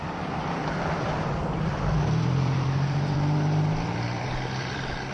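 An SUV driving past on a road. Its tyre noise and engine hum swell as it approaches, are loudest about one and a half to three and a half seconds in as it goes by, and its tone drops and fades as it moves away.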